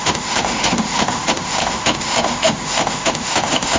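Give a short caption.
All-in-one printer printing a page.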